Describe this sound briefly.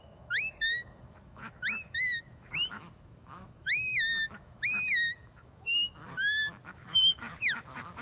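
A small flock of domestic ducks calling.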